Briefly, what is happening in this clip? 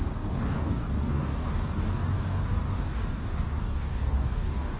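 Outdoor city ambience.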